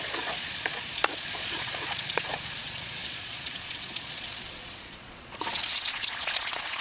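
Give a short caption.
Hot oil sizzling and popping in a wok.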